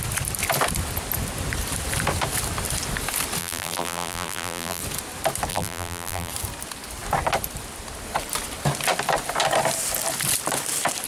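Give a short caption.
Freshly caught fish and a nylon fishing net being handled in a plastic drum lined with a plastic feed sack: a busy, irregular run of taps, clicks and crinkly rustles as fish and netting shift against the sack and the drum wall.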